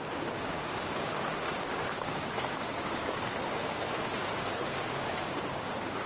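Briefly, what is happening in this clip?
Steady rushing of a fast-flowing river in flood, a continuous even wash of water noise, with a few faint high chirps.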